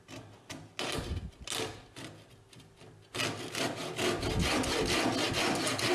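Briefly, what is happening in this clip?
Hand saw cutting a wooden runner strip clamped in a bench vise. A few scattered knocks come first.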